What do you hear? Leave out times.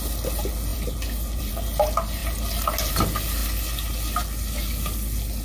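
Whipping cream being poured into a saucepan of hot melted butter and garlic and stirred with a silicone spatula.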